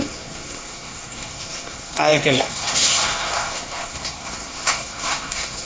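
Adai batter frying in ghee or oil on a hot dosa tava, sizzling steadily.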